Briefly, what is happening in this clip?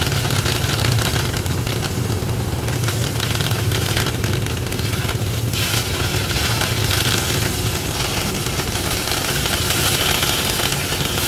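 Blocks of tofu sizzling as they pan-fry in oil in a nonstick frying pan.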